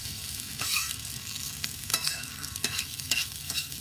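Spatula stirring egg bhurji rice in a pan over the fire, the food sizzling steadily, with a string of short scrapes and clicks as the spatula hits the pan.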